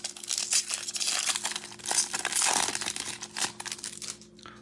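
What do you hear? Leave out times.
Foil wrapper of a Bowman baseball card pack crinkling as it is torn open by hand and peeled off the cards.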